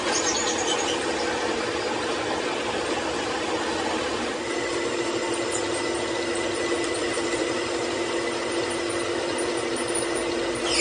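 Metal lathe running, its cutting tool turning a bearing journal on a steel gearbox main shaft, a steady machine whir with a few light ticks and a brief falling squeal near the end.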